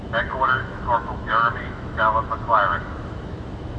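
A man's voice over a police radio, thin and narrow-band, repeating a dispatcher's 'Headquarters to' call to a fallen officer in the last-call roll, with a steady low background hiss.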